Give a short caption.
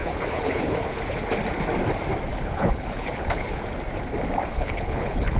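Seawater lapping and washing against the shoreline rocks, a steady wash with a few faint ticks scattered through it.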